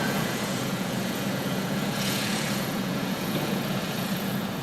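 Engine running steadily at idle with a low drone, and a brief hissing whoosh about two seconds in.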